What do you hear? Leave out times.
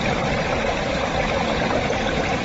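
Small woodland stream running, a steady rushing and babbling of water.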